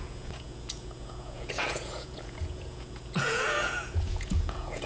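A person eating, with soft mouth and chewing sounds, and a louder brief sound about three and a half seconds in.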